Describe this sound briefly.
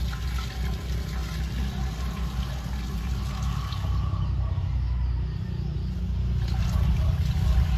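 Liquid fertilizer poured from a plastic bottle through a wire-mesh lid into a drum of soaking water.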